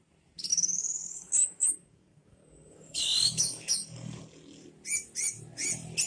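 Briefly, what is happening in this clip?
Orange-headed thrush singing.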